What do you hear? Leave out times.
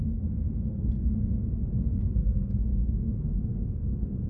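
Steady low rumble of a car driving on a snow-covered road, heard from inside the cabin.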